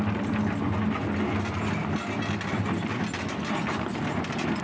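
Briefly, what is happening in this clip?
Heavy diesel machinery running steadily at a stone crusher: a crawler excavator digging broken rock and the crusher working, with a constant engine drone and a few knocks of rock.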